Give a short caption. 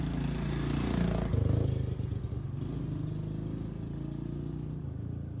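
Motor scooter engines buzzing as the scooters ride down the alley toward the listener.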